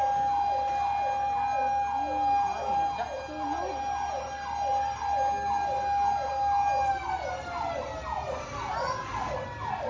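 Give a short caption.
Fire truck sirens.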